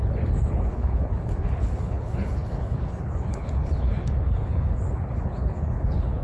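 Wind buffeting the microphone as a steady low rumble, with a few faint bird chirps.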